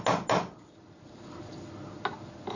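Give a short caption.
Small hammer tapping on a steel punch set against a ball bearing's inner race, seating the bearing in a lathe live centre. Sharp metallic taps.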